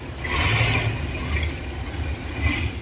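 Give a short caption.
Heavy diesel construction machinery running under changing load.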